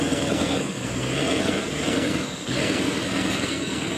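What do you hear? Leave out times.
1997 Ford F-350's 7.3-litre PowerStroke turbo-diesel V8 pulling away under throttle. The engine note rises and falls.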